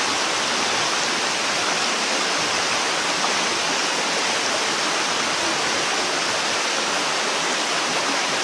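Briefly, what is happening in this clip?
Steady rush of a mountain stream cascading over a rock ledge.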